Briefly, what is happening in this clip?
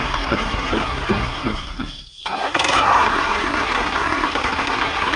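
Tractor engine sound.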